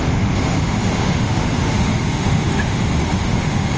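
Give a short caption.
Steady cabin noise of a jet airliner in cruise flight.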